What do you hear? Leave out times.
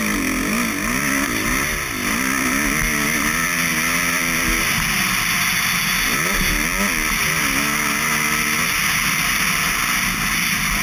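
Motocross bike engine revving up and down over and over as it is ridden hard on a dirt track, heard from a camera mounted on the bike.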